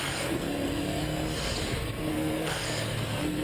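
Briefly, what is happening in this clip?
Car engine driven hard through an autocross cone course.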